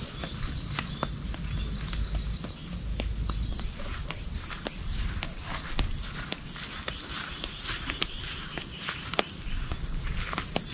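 Steady high-pitched insect chorus, a little louder from about three and a half seconds in, with scattered light crunches of footsteps in dry grass.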